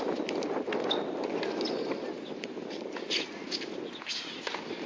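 Tennis rally: the ball struck by rackets several times, one sharp hit as it begins and more over the following seconds, with shoe squeaks on the hard court, over a steady low rumble of background noise.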